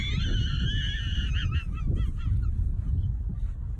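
A dog's long, high-pitched whining cry lasting nearly two seconds, followed by a few short wavering yelps, over wind rumble on the microphone.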